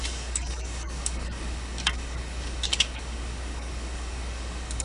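A few faint, scattered clicks of a computer mouse and keyboard, over a low steady hum.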